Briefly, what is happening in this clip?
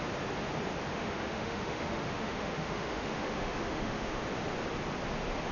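Steady rush of a mountain river and small waterfalls.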